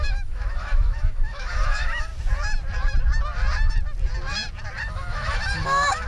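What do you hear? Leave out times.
A large flock of Canada geese honking in flight, many calls overlapping without a break.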